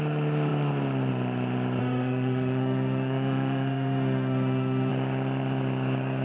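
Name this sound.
fire pump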